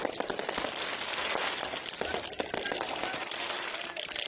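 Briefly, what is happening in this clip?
Aerial fireworks bursting overhead.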